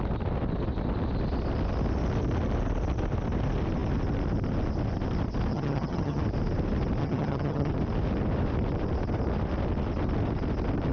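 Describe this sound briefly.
Heavy wind noise buffeting the microphone over a steady mechanical drone.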